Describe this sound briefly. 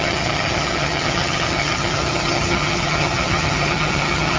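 John Deere compact utility tractor's diesel engine running steadily at low revs while its front-loader bucket is tilted forward to dump sand.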